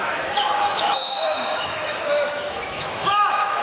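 Voices of onlookers talking and calling out in a large, echoing gymnasium during a wrestling bout, with a few sharp thumps.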